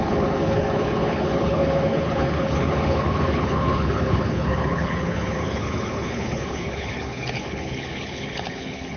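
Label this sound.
train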